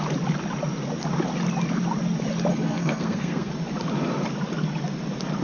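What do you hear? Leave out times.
Water lapping and trickling against the hull of a drifting kayak, with small ticks and a few short high whistles over it.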